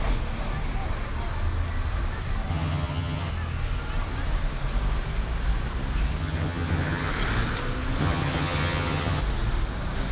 The truck is reversing ready to turn
Miaoli County, Taiwan, 9 March 2017